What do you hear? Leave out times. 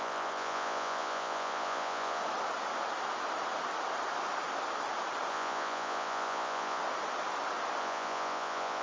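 Shallow mountain river rushing steadily over a stony bed.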